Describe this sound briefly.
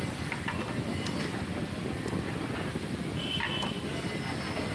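Steady low mechanical rumble, with scattered clicks and a few short high squeaks.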